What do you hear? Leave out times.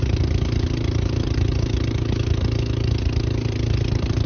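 Motor of the boat towing a banana boat, running steadily at speed, with a steady hiss over it.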